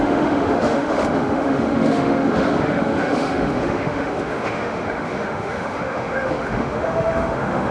pine walk, Bournemouth, UK - pine walk in Bournemouth Park
20 September 2012, ~10:00